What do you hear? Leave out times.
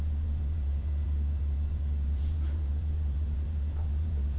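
A loud, steady low hum with no other clear sound.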